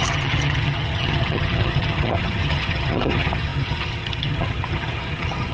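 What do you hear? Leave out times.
Isuzu D-Max's 1.9-litre common-rail diesel running at low revs while the truck crawls off-road, with tyres crunching over loose dirt and gravel.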